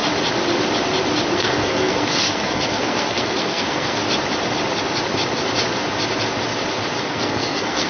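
A pen writing on paper, faint scratching in many short quick strokes as words are written out.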